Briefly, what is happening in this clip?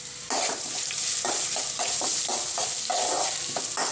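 Chopped onions, urad dal and curry leaves sizzling in hot oil in a metal kadai.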